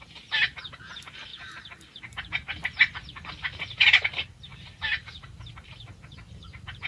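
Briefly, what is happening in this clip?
Junglefowl (wild chicken) clucking in rapid runs, with a few crows among them.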